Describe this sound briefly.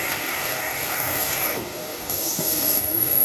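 Automatic toilet paper bundle packing machine running: a steady mechanical whir with several held tones.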